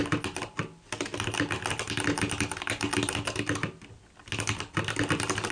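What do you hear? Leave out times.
Typing on a Leopold FC660M mechanical keyboard with stock Cherry MX Black linear switches.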